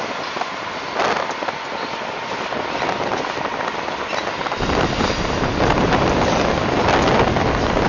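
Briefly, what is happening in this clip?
Amtrak Keystone train rolling past on the rails, its coaches pushed by an ACS-64 electric locomotive at the rear.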